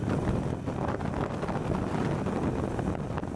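Wind buffeting the microphone over a Harley-Davidson Iron 883's V-twin engine running at road speed.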